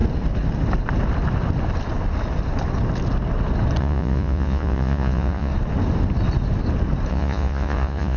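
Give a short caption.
Mountain bike riding over a dirt singletrack: tyres on dirt, the bike rattling and knocking over bumps, and wind rumbling on the camera microphone.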